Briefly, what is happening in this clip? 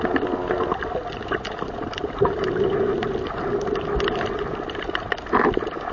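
Muffled underwater sound from a camera held below the surface over a reef: a steady low rush of water with scattered sharp clicks and pops.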